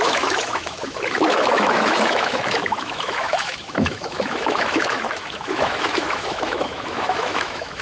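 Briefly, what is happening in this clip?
Sea water rushing and splashing against a camera held at the surface from a moving boat, in uneven surges with sharp splashes.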